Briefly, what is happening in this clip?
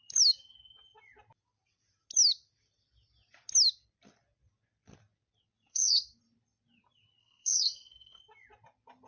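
Female white-eye (pleci) calling.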